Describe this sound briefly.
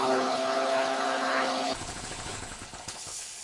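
A pneumatic random-orbit sander running with a steady whine.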